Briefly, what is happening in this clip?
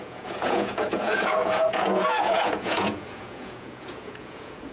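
Plastic engine cover of a BMW E46 325i being pulled up off its rubber grommet clips.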